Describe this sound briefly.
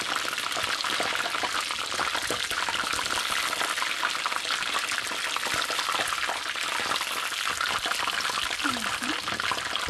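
Chicken wings deep-frying in hot oil: a dense sizzle full of fine crackles and pops.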